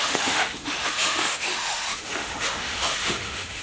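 Hoverboard wheels rolling over loose cardboard sheets on a tile floor: a continuous scraping, rustling noise.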